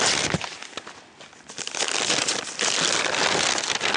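A padded paper mailing envelope being torn open and handled: a burst of tearing and crinkling paper, a lull of about a second, then more crinkling and rustling of the torn paper.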